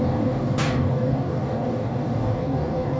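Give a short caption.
Kone EcoDisc gearless traction elevator car riding up between floors.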